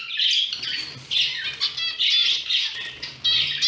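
Many small cage birds chirping and chattering continuously, with sharp repeated call notes about halfway through and near the end, and the flutter of wings as a fledgling Bengalese finch is chased inside its cage.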